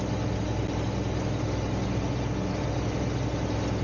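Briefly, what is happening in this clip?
Farm tractor pulling a planter through a field: a steady machinery drone.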